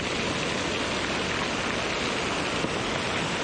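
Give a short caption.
Ocean surf breaking and washing up the shore in a steady rush of noise.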